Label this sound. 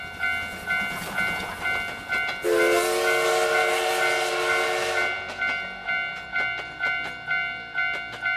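railroad crossing bell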